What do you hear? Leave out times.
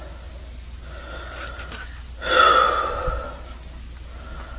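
A person on the toilet breathing and sighing: faint strained exhales.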